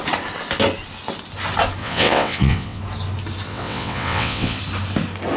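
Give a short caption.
Irregular metallic clicks, clinks and knocks of a bolt and socket against a car's clutch pressure plate as its bolts are threaded in by hand.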